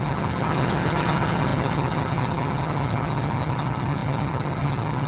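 Diesel engine of a Liebherr two-axle mobile crane running steadily while the crane stands on its outriggers, a constant low hum.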